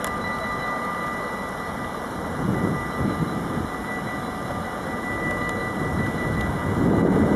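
Distant diesel locomotive of the Railion class 6400, hauling a car-carrier freight train, running as it approaches: a steady drone with low rumbling that grows louder near the end.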